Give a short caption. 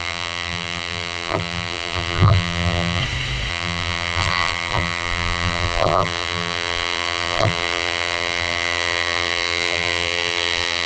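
Underwater recording through a diver's camera housing.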